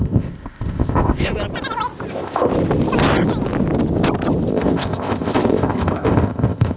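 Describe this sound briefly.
Wind buffeting the microphone, with footsteps knocking on wooden steps and bridge planks.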